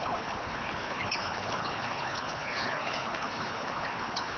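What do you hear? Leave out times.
Black swans calling: a string of short, high calls, some sliding up or down in pitch, repeated at irregular intervals throughout.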